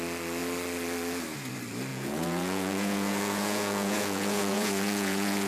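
Off-road vehicle engine revving up and holding at high revs under hard acceleration. The revs drop about one and a half seconds in, then climb again and hold steady.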